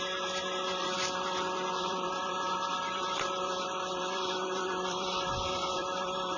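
A steady electrical hum with a hiss and several fixed tones, broken by one sharp click about three seconds in; it cuts off abruptly near the end.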